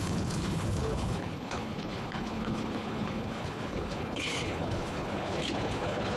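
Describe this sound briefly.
Roadside street-food stall ambience: road traffic passing, background voices, and a few sharp knocks and clinks of kitchen utensils scattered through it.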